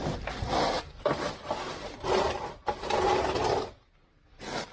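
Scraping and rustling in several short bursts as a mechanic shifts about under a car and handles the plastic undertray and tools, with a brief quiet gap near the end.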